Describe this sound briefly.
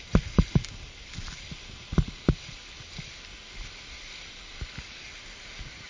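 Knocks and rubbing of a hand gripping an inflatable boat's rubber tube right at the microphone, over a steady hiss of surf and foaming water.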